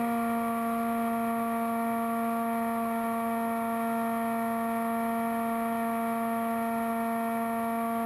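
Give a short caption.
Bixler foam RC plane's electric motor and propeller running at steady cruise throttle, heard from a camera on the plane: a steady, unchanging whine.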